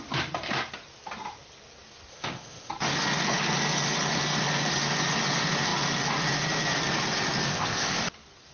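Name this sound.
food processor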